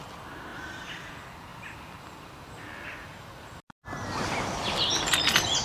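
Outdoor ambience with a few faint bird calls. After a sudden cut about four seconds in, it turns louder, with birdsong of quick, repeated high chirps and a few sharp clicks.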